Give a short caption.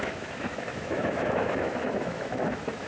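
Thunderstorm: steady rain with rolling thunder.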